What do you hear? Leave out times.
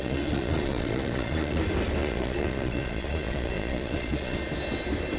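CN freight train of tank cars and covered hopper cars rolling past at a level crossing: a steady heavy rumble of steel wheels on rail with irregular clacks, and a few faint steady high tones over it.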